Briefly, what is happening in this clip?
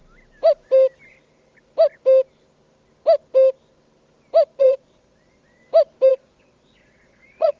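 Common cuckoo calling its two-note "cuck-oo".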